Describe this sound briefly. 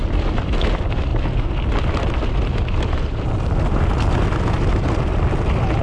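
Steady low rumble of wind buffeting a GoPro's microphone while a gravel bike's tyres roll over loose gravel.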